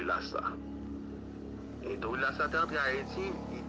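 Speech: a voice talking in short phrases, with a steady low hum underneath.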